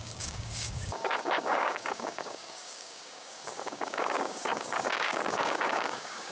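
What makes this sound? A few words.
pruning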